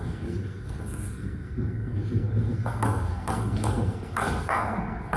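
Table tennis ball clicking off the rackets and the table: a single tap at the start, then a rally from about three seconds in, with about two hits a second.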